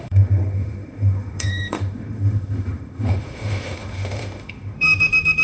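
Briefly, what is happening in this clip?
Handheld voltage tester beeping at outlet wiring: a single short beep.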